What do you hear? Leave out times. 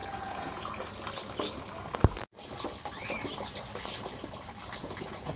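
Wet garden ambience after rain: water dripping and trickling, with a few short bird chirps.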